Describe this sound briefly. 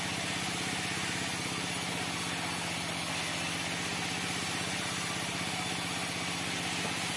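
Band sawmill running steadily, its blade cutting pine as boards and a log are pushed through, over a constant drone from the saw's drive.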